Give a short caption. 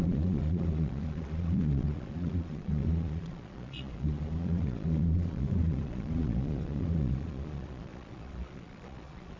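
Thunder rolling in a rainstorm.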